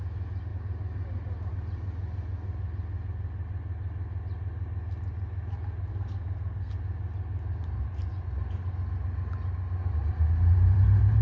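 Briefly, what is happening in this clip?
Two-car KiHa 127 diesel railcar pulling away from a station. Its engines hum low.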